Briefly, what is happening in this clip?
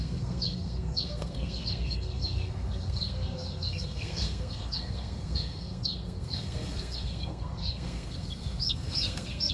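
Chicks peeping.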